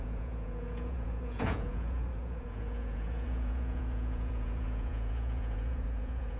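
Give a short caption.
XCMG 60G excavator's diesel engine running steadily under hydraulic load as the machine levers itself up onto a dump truck's bed with its boom and bucket. A few sharp knocks sound over the engine.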